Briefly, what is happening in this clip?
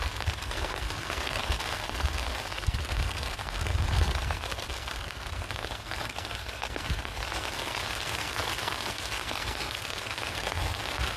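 Heavy rain pelting steadily on a tarp overhead.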